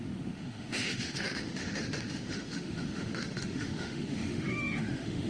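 Breaking ocean surf and wind rumble steadily on the microphone. From about a second in, a quick run of about a dozen sharp scuffing strokes comes at three or four a second. A short high call rises and falls near the end.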